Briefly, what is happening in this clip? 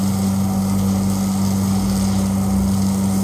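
An electric motor running with a steady low hum, under the hiss of water spraying from a hose.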